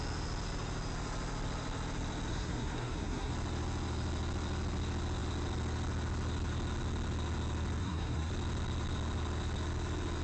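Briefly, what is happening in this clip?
Semi truck's diesel engine running steadily under way, heard from inside the cab, with a thin high whine that slowly falls in pitch.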